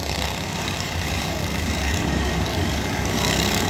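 Small engines of several riding lawn tractors, mostly John Deere, running together in a steady low drone.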